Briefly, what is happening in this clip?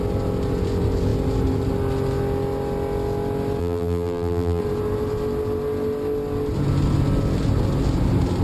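1972 Porsche 911 RSR's 2.8-litre air-cooled flat-six running hard at racing speed, heard from inside the cockpit over wind and road noise.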